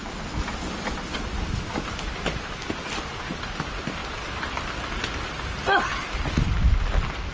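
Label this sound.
rain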